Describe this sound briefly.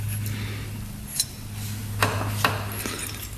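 Scattered small metallic clicks and clinks as a disassembled motorcycle carburetor, float bowl off, is picked up and turned over in gloved hands, its float assembly being handled.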